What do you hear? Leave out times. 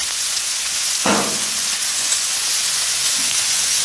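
Shrimp, fried rice and vegetables sizzling on a hot 36-inch flat top griddle, a steady frying hiss.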